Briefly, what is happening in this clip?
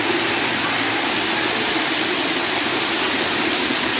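Waterfall pouring onto rocks and into a pool: a steady, even rush of falling water.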